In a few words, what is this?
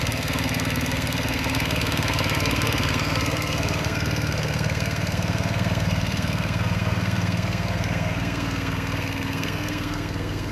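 scooter engine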